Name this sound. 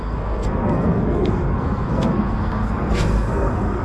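ambient rumble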